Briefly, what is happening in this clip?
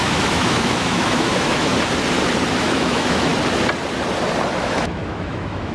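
Water gushing over and through a canal lock's top gate into the lock chamber: a loud, steady rush of churning white water.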